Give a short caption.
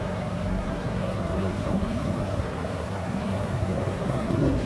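Refrigeration machinery of a cold storage room running.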